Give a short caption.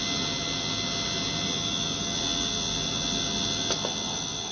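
Small ultrasonic cleaner running with a small circulation pump pushing water and air through tubing into the tank.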